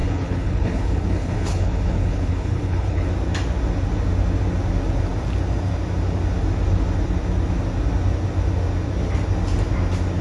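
Ship's engines heard in the wheelhouse as a steady low rumble, with a few light clicks on top.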